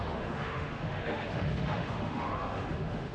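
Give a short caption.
Dodgeballs being thrown, bouncing and hitting on an indoor court in a large sports hall, a run of irregular thuds and smacks under players' distant shouts and chatter.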